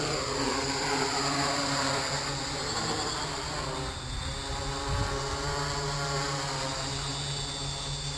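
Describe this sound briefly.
Quadcopter's four KD2213 brushless motors and propellers running up and holding the machine aloft: a buzzing whine that shifts in pitch as the throttle changes. The roll/pitch P gain is set to 11.5, and the flight is steady with no vibration.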